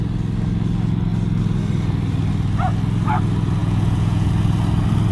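Riding lawn mower engine running steadily while cutting grass, with a small dog barking at it: two barks at the start and two more about two and a half seconds in.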